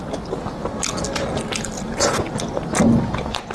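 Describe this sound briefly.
Plastic snack packets crinkling and tearing as they are opened, mixed with close-up biting and chewing of small roasted eggs, full of irregular sharp crackles.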